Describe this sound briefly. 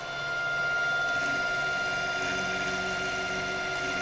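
Metal lathe switched on with a click.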